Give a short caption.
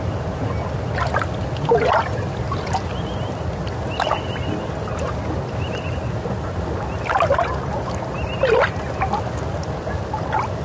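Water heard through a submerged camera as a dog paddles overhead.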